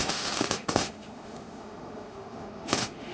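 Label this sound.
welder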